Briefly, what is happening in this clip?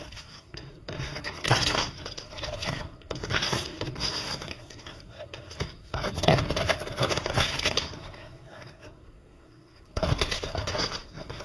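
Intermittent cardboard rustling, scraping and clicking as a Netherland dwarf rabbit nibbles and pushes at a cardboard tube and a cardboard box, in irregular bursts with short pauses.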